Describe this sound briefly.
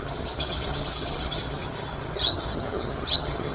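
Sunbird calling over and over.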